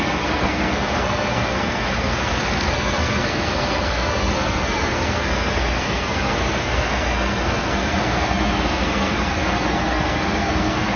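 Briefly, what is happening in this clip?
Factory machinery noise inside an automated production cell. A loud low rumble.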